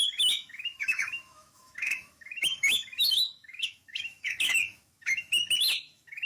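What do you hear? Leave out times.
Kutilang emas bulbuls calling in a busy, noisy chorus: a rapid run of short, bright, downward-sweeping chirps, one after another with only brief pauses. It is a bird-lure recording meant to draw wild kutilang emas in.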